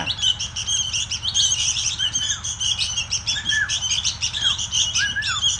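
A brood of young sooty-headed bulbuls begging for food: a dense, continuous chatter of high, rapid chirps. A few short whistled notes that rise and fall come in from about one and a half seconds in.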